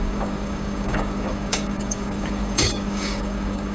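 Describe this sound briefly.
Scattered small clicks and taps from handling a Raspberry Pi camera module at a workbench as its ribbon cable is taken off, with about four sharper ticks, over a steady low hum.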